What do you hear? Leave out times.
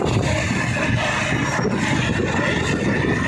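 Running noise of a moving road vehicle, recorded from on board, with wind buffeting the microphone.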